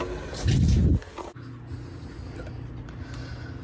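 Manual can opener cranked around the rim of a large #10 steel can, giving a short rough grinding burst about a second in; after that only a faint steady hum.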